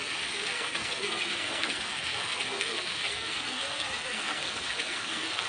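Water from a small rock-grotto fountain pouring and trickling down the rocks, a steady even splashing hiss.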